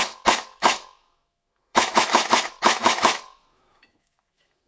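Magpul Masada airsoft electric rifle on a 7.4 V battery, test-fired and really quiet: three single shots about a third of a second apart, a pause of about a second, then a quicker string of about seven shots.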